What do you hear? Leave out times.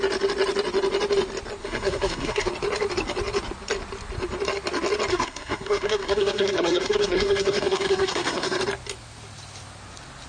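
An equine dental float grinding down a horse's molars, inside the mouth held open by a speculum.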